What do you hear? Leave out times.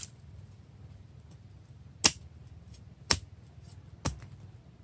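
Large knife blade stabbing down into the soil to dig out a tree's root ball.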